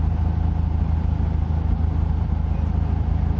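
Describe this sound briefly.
Cessna's single piston engine and propeller droning steadily, heard from inside the cockpit.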